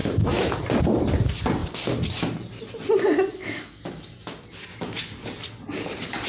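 A German shepherd puppy's paws and claws clicking and tapping irregularly on a hard floor as it scampers about.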